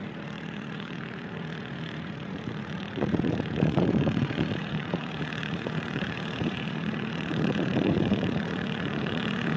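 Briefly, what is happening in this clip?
Garden tractor engines idling steadily.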